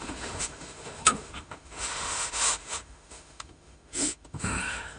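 Hand work on a fuel-line quick-connect fitting at a fuel filter: a plastic fuel-line disconnect tool scraping and rubbing against the fitting, with scattered clicks, one sharp click about a second in and a knock near the end, as the safety clip and connection are worked loose.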